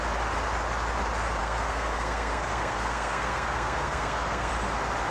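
Steady, even outdoor background hiss with a low hum beneath it and no distinct sounds standing out.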